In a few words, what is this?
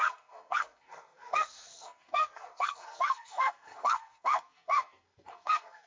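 dog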